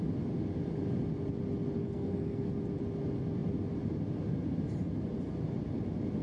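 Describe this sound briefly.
Steady cabin noise of an Airbus A320-232 with IAE V2500 engines in flight, heard from a window seat: continuous engine and airflow noise with a steady hum.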